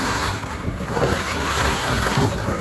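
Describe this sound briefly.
Wind buffeting the microphone and skis hissing and scraping over groomed snow during a downhill run, the rush swelling and easing from turn to turn.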